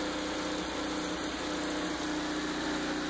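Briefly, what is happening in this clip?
An 18-litre Ford GAA V8 tank engine, fuel-injected with twin Garrett turbochargers, running steadily on its very first start.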